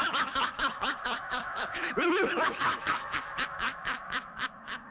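A costumed alien villain's mocking laugh: a rapid, rhythmic 'ha-ha-ha' of about five beats a second, echoing, that grows gradually fainter toward the end.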